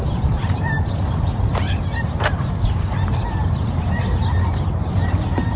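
Outdoor ambience: a steady low wind rumble on the microphone, irregular crunching footsteps on sandy, gravelly ground, and a few faint, short bird chirps.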